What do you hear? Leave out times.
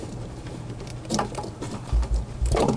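A hand wiring tool clicking and snapping on wire ends, with faint rustling of wires being handled.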